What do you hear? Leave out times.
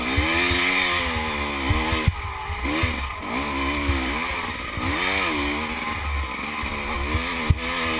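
Dirt bike engine revving up and falling off again and again as the throttle is worked over rough, rocky ground. A heavy wind rumble on the helmet-camera microphone runs underneath, with frequent knocks from the bumps.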